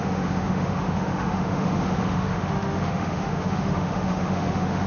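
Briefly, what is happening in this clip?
Somkid Karnchang-built rice combine harvester running with a steady drone and held whining tones, the howling sound this maker's machines are known for.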